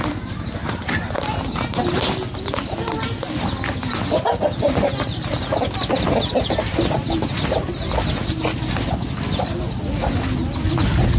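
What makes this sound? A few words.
chicken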